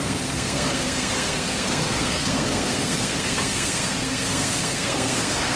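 Steady hiss-like ambient noise of a large factory hall, with a faint steady hum underneath.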